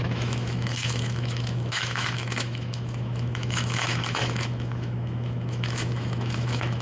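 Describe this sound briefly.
Foil trading-card pack wrapper crinkling and tearing as it is torn open and handled, in several short bursts. A steady low hum runs underneath.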